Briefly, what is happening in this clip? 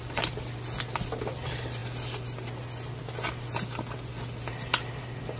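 A sheet of paper being folded and creased by hand into a paper airplane: irregular crinkling and rustling with short clicks and taps as the folds are pressed flat on the desk, over a faint steady low hum.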